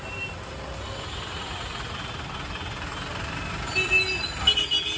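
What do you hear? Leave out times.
Busy city street traffic heard from a cycle rickshaw: a steady rumble of motor vehicles alongside.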